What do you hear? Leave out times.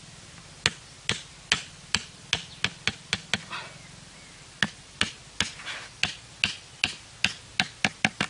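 A machete striking the top of a thin wooden stake, driving it into dirt.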